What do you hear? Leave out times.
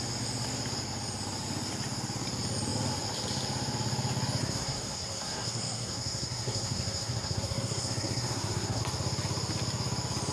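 Steady insect chorus, a constant high buzz.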